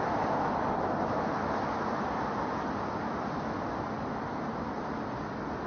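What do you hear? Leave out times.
Airbus A380 jet airliner on final approach.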